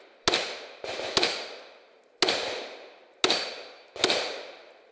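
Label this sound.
gunshot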